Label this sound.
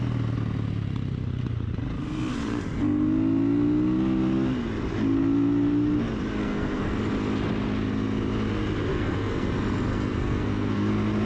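motorcycle engine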